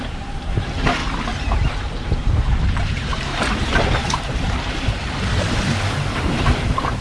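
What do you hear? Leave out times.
Wind buffeting the microphone and water sloshing against the hull of a drifting boat on open sea, with scattered light clicks and knocks.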